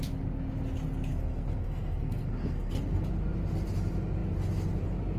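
Interior running noise of a moving double-decker bus, heard from the upper deck: a steady low drone from the drivetrain and road. A hum in it steps up slightly in pitch about two and a half seconds in, and light rattles and clicks come through.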